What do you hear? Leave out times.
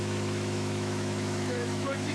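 Gasoline car engine converted to run on biogas, driving a 20 kW generator through a belt drive.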